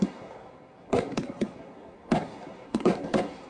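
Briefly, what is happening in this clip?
Betelgeuze G firework shooting aerial bursts.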